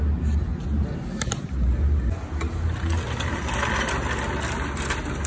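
Steel hydraulic floor jack being wheeled and positioned by its handle, with its metal parts clicking and rattling over a steady low rumble.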